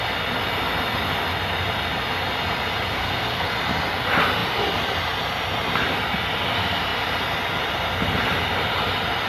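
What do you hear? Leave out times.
Small handheld torch flame hissing steadily as it heats the cut end of a nylon rope to fuse the fibres.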